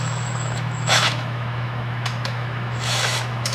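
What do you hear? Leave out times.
Milwaukee cordless driver tightening small screws in about five short bursts.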